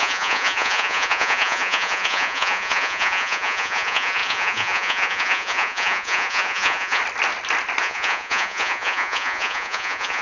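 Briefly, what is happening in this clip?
Audience applauding.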